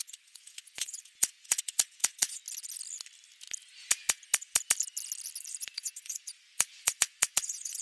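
Rapid, irregular string of sharp cracks, about two a second: 7.62x39 rifle fire from an AR-pattern pistol shooting groups.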